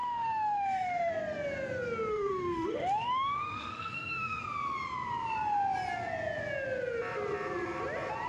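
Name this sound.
ambulance siren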